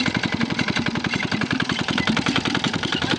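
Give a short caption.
Small diesel engine driving a well water pump, running with a rapid knocking beat.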